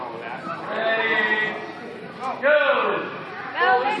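Young children's high-pitched voices laughing and squealing, with one held call a second in and a louder burst of squeals near three seconds.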